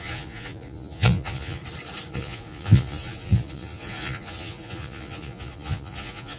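A hand mixing seasoned raw salmon fillets in a glass bowl: soft wet squishing and dabbing with several irregular dull thumps, the loudest just over two and a half seconds in.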